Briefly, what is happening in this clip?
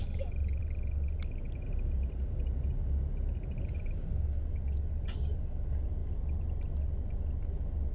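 Steady low rumble of a coach heard from inside the cabin as it moves slowly, with a few light clicks and squeaky rattles from the interior.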